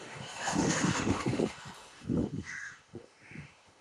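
Crows cawing a few times, with a louder rush of noise that swells about half a second in and fades before two seconds.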